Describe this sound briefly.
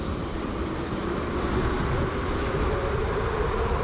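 Steady wind and road rumble of riding an electric bike at speed.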